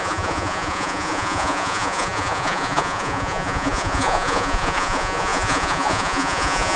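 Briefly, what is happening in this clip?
Whitewater rushing around a small kayak running a river rapid.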